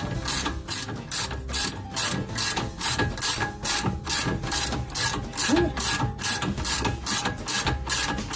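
Socket ratchet clicking steadily, about four clicks a second, as it is swung back and forth to turn a nut on the front suspension of a Mazda Bongo Friendee.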